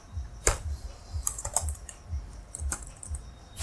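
Computer keyboard typing: scattered, irregular key clicks, with one louder keystroke near the end.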